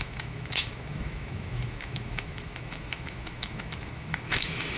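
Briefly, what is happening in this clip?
Scattered small clicks and light metal ticks of a steel bit-holder extension being fitted into a ratcheting screwdriver handle and wiggled, the loose extension knocking with play in its socket.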